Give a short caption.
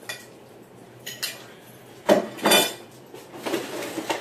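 Cutlery and a dinner plate clinking and knocking while food is eaten at the table.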